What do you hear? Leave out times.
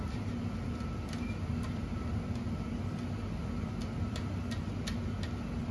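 Tennis racquet string being woven by hand through the strung bed, with scattered light ticks and clicks as the string rubs and snaps over the other strings, over a steady low hum.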